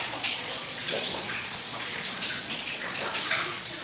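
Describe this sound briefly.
Rain falling and splashing on wet concrete: a steady hiss with irregular splatters of drops.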